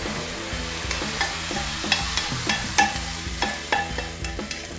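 Red onion rings frying in a nonstick pan with maple syrup added to caramelise them: a steady sizzle, with the tongs clicking and scraping on the pan as they are turned. Near the end the onions are pushed out of the tipped pan into a steel bowl.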